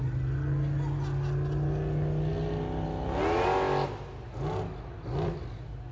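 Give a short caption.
Hot-rod engine on a dirt track: a steady drone that climbs slowly in pitch.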